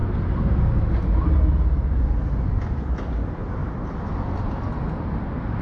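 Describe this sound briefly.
Traffic on a city street.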